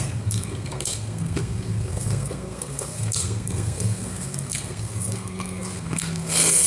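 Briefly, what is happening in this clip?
Eating rice by hand: fingers squishing and mixing wet rice in its starchy water on a steel plate, with small wet clicks and smacks throughout.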